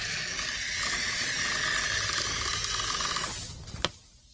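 Toy RC monster truck's motor running with a steady hissing whine as it drives through tall grass, cutting off about three and a half seconds in. A single sharp click follows as a hand grabs the truck.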